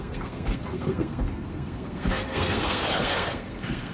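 A scoop dug into dry feed in a galvanized metal can: a rushing rattle of grain lasting over a second, starting about two seconds in. Before it come scattered small clicks of deer nosing pellet feed in plastic bowls.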